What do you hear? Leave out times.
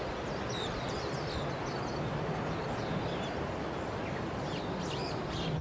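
Small birds chirping over a steady outdoor background hiss, with a few sharp clicks and light knocks from plastic vacuum-cleaner parts being handled.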